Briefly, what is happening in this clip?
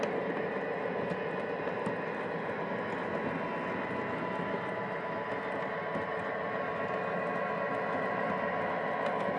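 O-gauge model train passenger cars rolling along the track: a steady metallic clatter of their wheels on the rails, with a steady whine underneath.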